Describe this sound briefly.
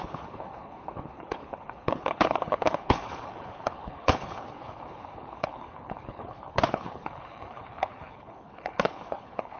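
Fireworks display.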